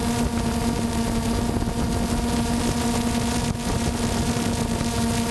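Multirotor drone's motors and propellers running steadily at a hover, a constant buzzing whine with a noisy rush of air, as heard from the camera carried on the aircraft.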